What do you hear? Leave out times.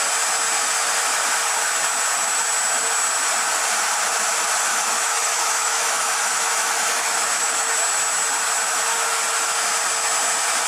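Spindle of a home-built CNC router running steadily as its bit carves into cherry, a continuous whine with a steady hum and a high whistle that comes and goes.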